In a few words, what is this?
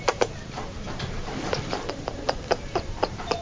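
clicks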